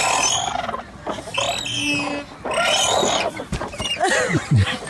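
Playground swing creaking and squealing with each back-and-forth, about every one and a half seconds, then a louder, sharper squeal about four seconds in that falls in pitch.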